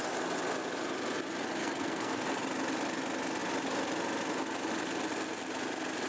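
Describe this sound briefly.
Murray riding lawnmower's engine running steadily at working speed while the mower cuts grass, heard from the driver's seat. The sound is an even drone with no breaks or stalls.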